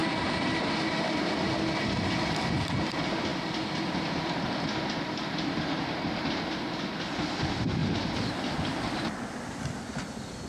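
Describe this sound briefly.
Class 315 electric multiple unit pulling away, its traction motors whining and rising in pitch as it accelerates, with wheels clattering over the rails. The sound fades as the train draws away.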